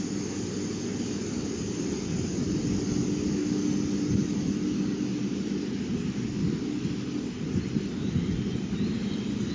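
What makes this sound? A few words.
rumble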